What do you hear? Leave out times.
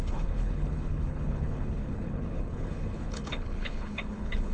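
Volvo FH540 truck's 13-litre straight-six diesel running, heard from inside the cab as a steady low engine and road rumble.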